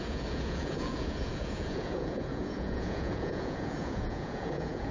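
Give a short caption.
Freight train tank cars rolling past underneath: a steady rumble of steel wheels on the rails.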